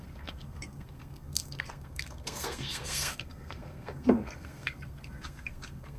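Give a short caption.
Close-miked eating: a person chewing mouthfuls of creamy spaghetti and pieces of beef, with wet mouth smacks, sucking-in sounds and occasional clicks of a fork and chopsticks.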